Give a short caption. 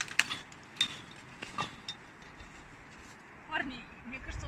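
A few scattered sharp snaps and knocks of twigs, branches and gear as someone pushes through dense brush.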